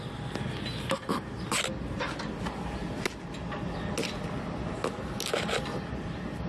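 A dog's muzzle and tongue knocking and licking against a phone held at its mouth, heard as sharp knocks and scrapes right on the microphone, about seven in a few seconds, over a steady low rumble.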